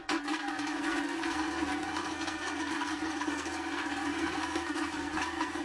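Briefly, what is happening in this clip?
Home-made vibratory tumbler on its first run.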